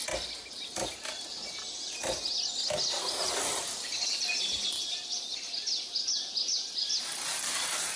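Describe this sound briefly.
Birds chirping over a run of sharp knocks and clicks.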